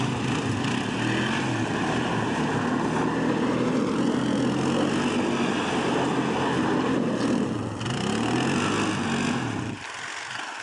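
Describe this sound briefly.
Quad bike (ATV) engines running and revving up and down as the machines spin and slide, the engine note rising and falling continuously.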